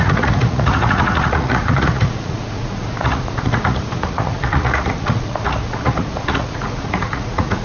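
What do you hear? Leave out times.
Typing on a Razer Ornata Chroma mecha-membrane keyboard: a steady run of quick key clicks, with a couple of short pauses.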